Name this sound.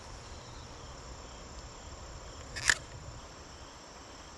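fishing reel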